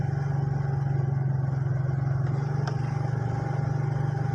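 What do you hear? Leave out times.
Motorcycle engine running at a steady cruise, heard from the rider's seat with road and wind noise. The engine note stays even throughout, with no revving or gear changes.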